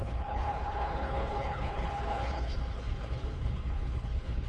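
Diesel locomotive air horn sounding one long chord that stops about two and a half seconds in, over the steady low rumble of a double-stack intermodal train passing close by.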